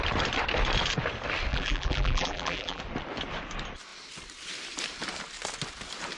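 Dry brush, twigs and leaf litter crackling and rustling with many sharp snaps during a scuffle in the undergrowth. About halfway through this gives way to quieter, sparser footsteps on leaf litter.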